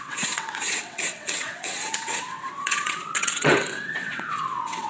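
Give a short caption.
Paper crackling and rustling as it is crumpled, pressed onto the wet spray paint and peeled off, with a few short hissing bursts from a spray-paint can.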